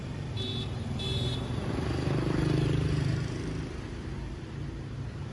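Street traffic: a vehicle horn gives two short high beeps, then a motor vehicle's engine passes by, rising to its loudest about two and a half seconds in and fading away.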